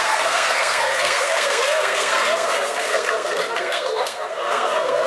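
Theatre audience applauding and laughing together, a steady wash of clapping with many voices laughing over it.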